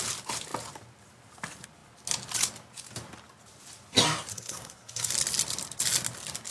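Cardboard card box being opened and its foil-wrapped pack torn open: scattered paper and cardboard rustles and clicks, then denser foil crinkling and tearing in the last couple of seconds, with the sharpest rustle nearly four seconds in.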